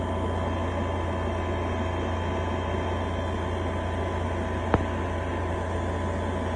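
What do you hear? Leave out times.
Steady hum and whir of reef aquarium equipment: circulation pumps running.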